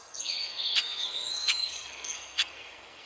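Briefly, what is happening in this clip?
Birds chirping and calling, with repeated short swooping calls.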